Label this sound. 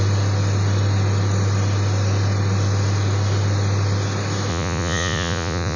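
cat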